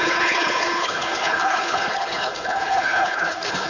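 Badminton court shoes squeaking on the court mat as players shuffle and set their feet: several overlapping high squeaks, some drawn out and some bending up and down in pitch.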